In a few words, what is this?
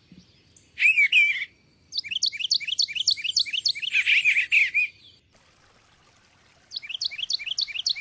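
songbird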